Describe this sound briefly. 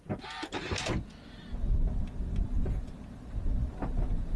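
A few soft knocks.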